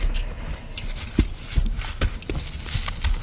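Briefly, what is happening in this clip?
Hands crushing dry, gritty sand-and-cement clumps and letting the grit trickle through the fingers: uneven crumbling and crunching with soft low thuds, never quite stopping.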